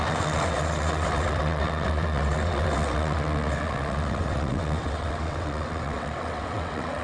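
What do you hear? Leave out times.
Class 143 Pacer two-car diesel multiple unit passing close by, its underfloor diesel engines humming steadily over wheel and rail noise. It grows louder as it draws level and fades as it moves away down the line.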